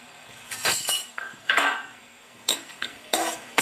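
Metal spoon scraping and clinking against an iron kadai while stirring peanuts, in about seven short, irregular strokes starting about half a second in.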